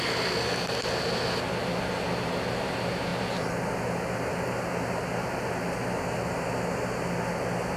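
Steady low mechanical drone with a constant hum, unchanging throughout.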